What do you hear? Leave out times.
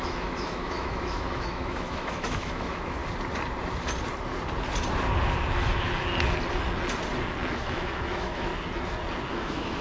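Mountain bike rolling along a gravel path: low rumble of the tyres and wind on the microphone, with rattling and clicking from the loaded bike over the rough surface.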